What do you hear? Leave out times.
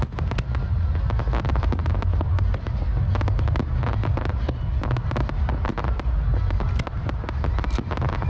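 Fireworks display.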